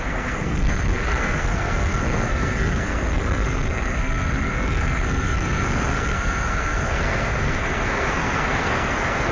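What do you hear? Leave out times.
Electric RC plane's brushless motor (NTM 35-30A 1400kv) spinning a 9x6 propeller, whining over the rush of airflow, heard from on board the plane in flight.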